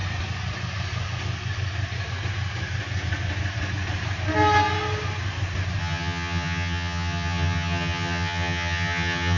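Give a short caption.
KAI diesel locomotive hauling a passenger train as it approaches, its low engine rumble growing steadily louder.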